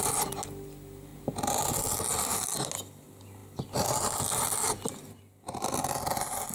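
Steel of a klyukarza (bent woodcarving chisel) scraping on an abrasive as it is sharpened: three spells of scratchy strokes, each a second or two long, with short pauses between.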